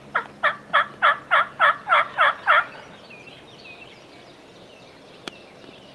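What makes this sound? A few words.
turkey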